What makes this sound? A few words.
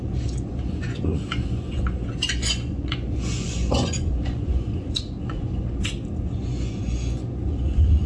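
cutlery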